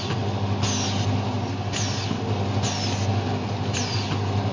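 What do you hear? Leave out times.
Vertical form-fill-seal packing machine running, making triangle sachets.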